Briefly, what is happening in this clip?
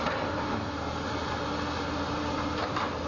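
Excavator diesel engines running steadily while digging, with occasional short knocks.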